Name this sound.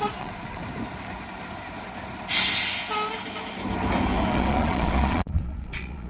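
truck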